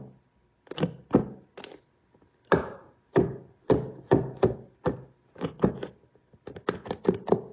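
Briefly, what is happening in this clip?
A soft rubbery squishy toy is squeezed and handled, giving a string of short separate squishing and tapping sounds.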